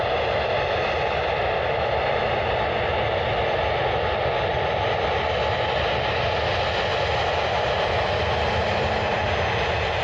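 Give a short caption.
The three Pratt & Whitney Canada PW307D turbofans of a Dassault Falcon 8X business jet running at low taxi power: a steady jet rumble with a thin high whine over it, growing slightly louder as the jet draws nearer.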